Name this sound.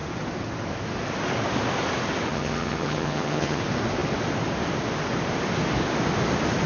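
ocean waves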